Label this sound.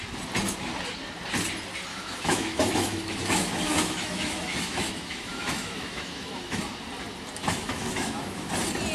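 train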